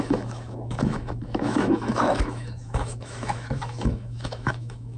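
A cardboard gift box being opened by hand: the ribbon is pulled loose, the lid lifted and the wrapping inside rustles, with a couple of light knocks.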